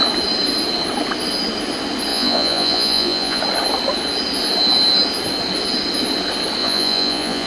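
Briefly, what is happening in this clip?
Shallow stream water running and splashing as a person wades through it, with a few faint knocks of feet on stones.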